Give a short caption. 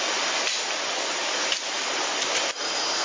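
Steady rushing of a forest stream over rocks, with thin steady high tones over it.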